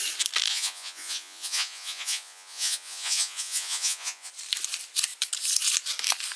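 A small folded paper collector's leaflet being unfolded by hand, crinkling and crackling in a quick, irregular run of sharp rustles close to the microphone.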